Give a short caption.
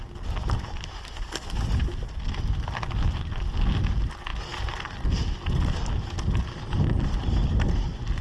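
Scott Scale 960 hardtail mountain bike ridden along a dirt forest trail: tyres rolling and crunching over the ground, with the bike rattling over bumps and wind rumbling on the microphone.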